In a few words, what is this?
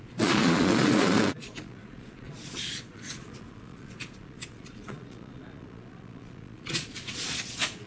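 angle grinder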